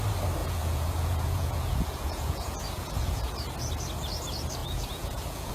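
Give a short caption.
A small bird chirping.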